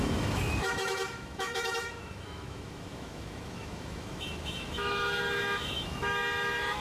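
Vehicle horns honking in slow, congested road traffic: two short honks about half a second in, then two longer honks near the end, over a steady traffic rumble.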